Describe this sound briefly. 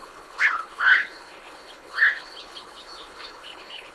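Black-crowned night herons calling as they leave their roost: short calls, one after another at irregular intervals and sometimes in quick runs, several birds at once. Behind them is a steady hiss from lake swell and a faint, steady high drone of cicadas and crickets.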